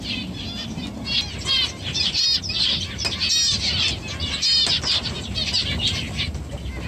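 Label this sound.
aviary birds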